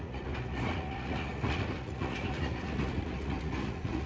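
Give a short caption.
Streetcar rolling along the street rails toward a tram stop: a steady low rumble with irregular clicks.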